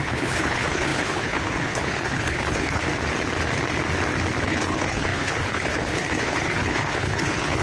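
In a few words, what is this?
rain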